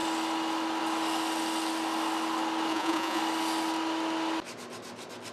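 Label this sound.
sanding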